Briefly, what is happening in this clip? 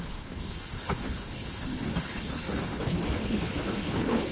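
GWR 5700-class pannier tank locomotive L92 arriving with a train of coaches.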